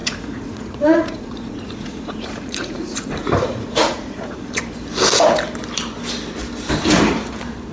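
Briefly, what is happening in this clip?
Close-up eating: a soft mouthful of hamburger, rice and gravy being chewed, with scattered short clicks of a metal fork against a styrofoam container.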